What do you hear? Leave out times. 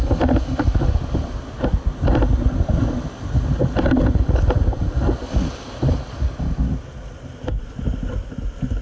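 Whitewater rapids rushing and splashing against an inflatable raft as it runs through them, with wind buffeting the microphone as a low rumble.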